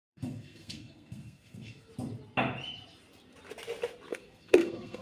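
Scattered light knocks and clinks, the loudest a sharp knock with a short ring near the end, with a short high chirp about halfway through.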